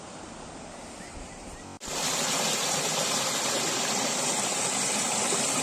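Wind buffeting the microphone at first. After an abrupt cut about two seconds in comes a louder, steady rush of shallow stream water tumbling over stones below a waterfall.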